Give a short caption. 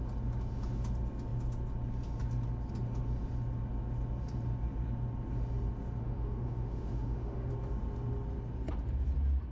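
Inside a moving ICE-T electric train.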